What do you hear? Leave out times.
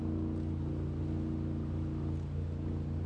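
Tour boat's engine running steadily at a constant pitch, a loud even drone heard on board, with a wash of water noise.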